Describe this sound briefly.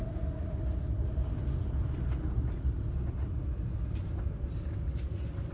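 Airport railroad train heard from inside the car: a low running rumble that fades steadily, with a faint motor whine sliding slowly down in pitch, as the train slows to stop at the station.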